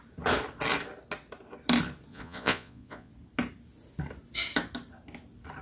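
Steel nails clicking against one another and tapping on a wooden tabletop as they are laid down one at a time: about ten light, irregular clicks, some with a short high metallic ring.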